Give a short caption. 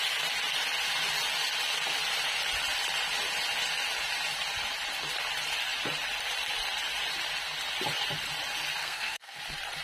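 Vegetables stir-frying in hot oil in a wok: a steady sizzle.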